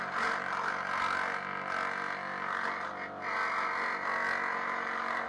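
Benchtop scroll saw running, its reciprocating blade cutting through a Kydex holster shell: a steady motor hum under a cutting noise that swells and eases as the sheet is fed into the blade.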